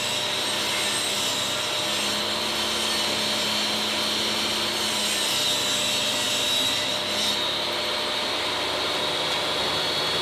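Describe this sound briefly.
Table saw running and cutting a thin board, a steady motor whine with cutting noise.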